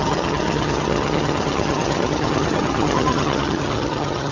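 Fishing boat's engine running slowly with a steady, evenly pulsing beat while the gill net is paid out.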